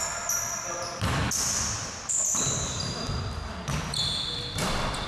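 A basketball bouncing a few times on a hardwood gym floor, with short high-pitched sneaker squeaks in between.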